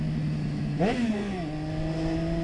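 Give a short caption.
Triumph Street Triple 675R's 675 cc inline three-cylinder engine running under way at steady revs, with four quick throttle blips where the revs shoot up and drop straight back.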